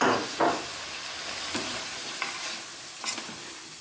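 A wooden spoon stirring fusilli pasta in an aluminium pot, with two strong scrapes in the first second followed by a few faint knocks.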